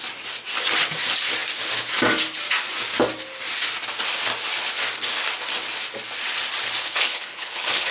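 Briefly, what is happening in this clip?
Plastic and paper wrapping rustling as it is handled, with a few sharp metallic clinks from a stainless-steel toilet-roll holder being repacked in its cardboard box.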